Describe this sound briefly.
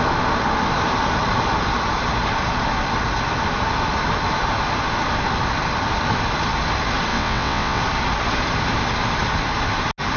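Steady road noise of a car driving, heard inside the cabin: engine and tyres on wet pavement.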